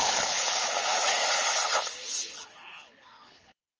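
Model rocket motor igniting with a sudden blast and burning with a loud rushing hiss for about two seconds as the rocket lifts off, then fading away. The sound cuts off suddenly near the end.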